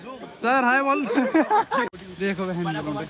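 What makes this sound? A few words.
speech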